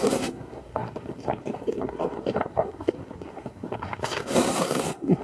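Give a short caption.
Close-miked slurping of spicy cold noodles (naengmyeon) in broth.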